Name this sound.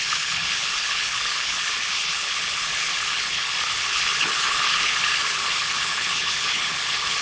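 frying food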